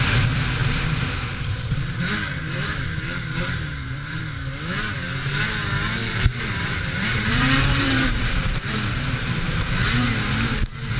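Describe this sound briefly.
Lynx Rave RE 850 E-TEC snowmobile's two-stroke twin engine under way, revving up and falling back several times as the throttle is opened and eased, over a steady rush of track and wind noise.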